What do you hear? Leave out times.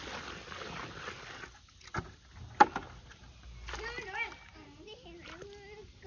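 Digging in a pile of dry clay soil.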